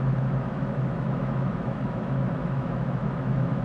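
Steady low hum with a hiss over it: continuous background machine or room noise.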